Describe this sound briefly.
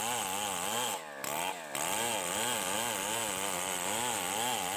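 STIHL two-stroke chainsaw running under load as it cuts through a coconut palm trunk, its engine note wavering up and down as the chain bites. There are several brief breaks.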